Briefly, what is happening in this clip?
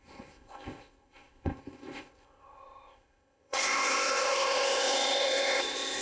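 Wooden boards knocked and shuffled as they are handled.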